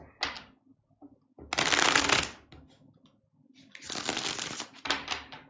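A deck of tarot cards being shuffled by hand: two bursts of card noise about a second long each, the first the louder, with a sharp snap about half a second in and another near the end.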